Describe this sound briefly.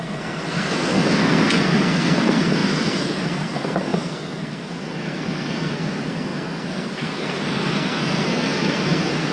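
Surf washing onto a sandy beach, the rush rising and falling in slow swells, with wind on the microphone.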